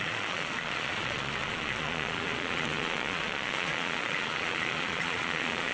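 Steady rain falling on wet pavement, with the low hum of vehicles passing on the road.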